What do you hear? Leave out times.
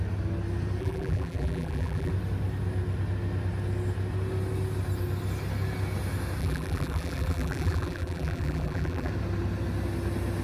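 Komatsu PC1250 mining excavator's large diesel engine running steadily under load as it loads a haul truck.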